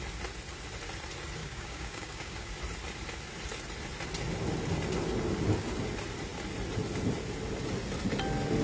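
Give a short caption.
Steady rain during a thunderstorm.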